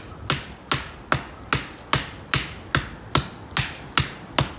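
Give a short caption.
Hafted ground-stone axe chopping into the trunk of a young black walnut sapling.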